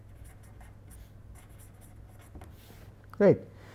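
Pen writing on paper: a string of short, faint scratching strokes as a few words are handwritten.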